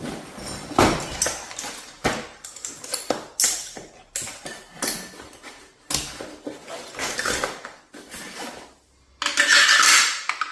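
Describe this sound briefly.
Hands handling a padded fabric rifle case and a Brügger & Thomet SPR300 takedown rifle: scattered clicks, knocks and rustles of fabric and metal parts.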